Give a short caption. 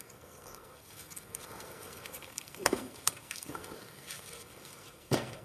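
Close handling sounds of hands working twine with a small blade.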